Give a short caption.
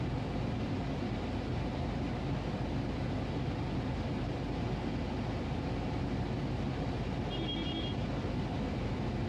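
Steady low rumble inside a car stopped in traffic: the engine idling under the hum of street traffic.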